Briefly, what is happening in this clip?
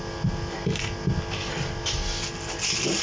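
A spoon dabbing and tapping fresh goat cheese onto a sheet of puff pastry on the table.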